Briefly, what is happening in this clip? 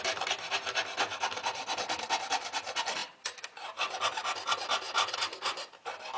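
Jeweller's piercing saw cutting through sheet silver: fast, even back-and-forth strokes of the fine blade make a steady rasp. The sawing stops briefly a few times.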